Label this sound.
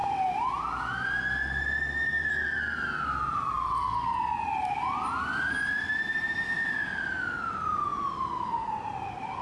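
siren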